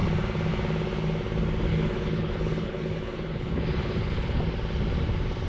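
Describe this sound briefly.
John Deere 8530 tractor's six-cylinder diesel engine running steadily as it pulls an implement across a plowed field.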